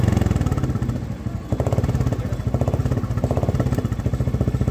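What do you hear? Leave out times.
Royal Enfield Classic 350 single-cylinder engine idling with a steady low pulse.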